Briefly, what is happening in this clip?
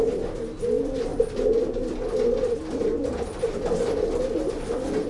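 A flock of domestic pigeons cooing continuously, many low overlapping coos at once.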